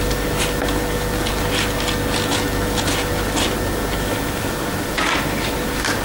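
Cloth rubbing and scuffing over an inked etching plate as the surface ink is wiped off: scattered light rustles and taps, the loudest about five seconds in, over a faint steady hum.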